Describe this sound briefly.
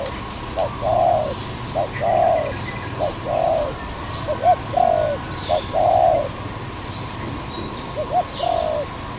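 Spotted dove cooing over and over, soft low coos in phrases of two or three notes.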